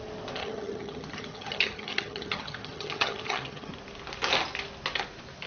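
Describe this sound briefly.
A cat's claws clicking and scraping irregularly on an umbrella as it shifts its footing.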